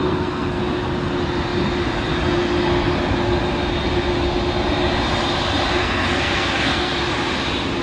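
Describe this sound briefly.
Japan Airlines Boeing 787-8 Dreamliner's jet engines running.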